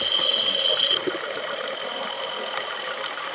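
Underwater ambience recorded from inside a camera housing: a steady hiss with scattered faint clicks. It opens on a sharp click, a high whine drops away about a second in, and a lower rushing noise rises near the end.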